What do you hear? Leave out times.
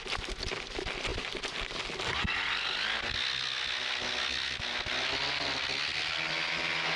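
Paramotor engine and propeller on a takeoff run, the engine pitch rising several times as the throttle is opened.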